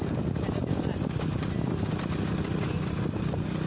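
Motorcycle engine running steadily while riding, mixed with wind noise on the microphone.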